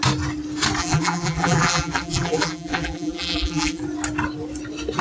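Plastic case of a portable AM/FM radio being handled and pressed shut: scattered light clicks and knocks, the loudest about one and a half seconds in, over a faint steady hum.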